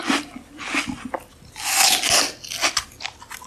Sound effects > Human sounds and actions
Food - Eating a fruit
Eating an apple in ASMR style. The apple's skin is thick, which creates cracking sounds. * No background noise. * No reverb nor echo. * Clean sound, close range. Recorded with Iphone or Thomann micro t.bone SC 420.
Adam, apple, asmr, bite, biting, chew, chewing, crunch, crunching, eat, eating, Eve, figg, food, fruit, health, healthy, kitchen, miam, mouth, munch, munching, nature, picnic, snack, teeth, yum, yummy